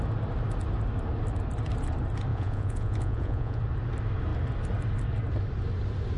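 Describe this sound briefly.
Wind noise on the microphone of a handlebar-mounted camera on a moving bicycle, with tyre rumble on asphalt and small rattling clicks.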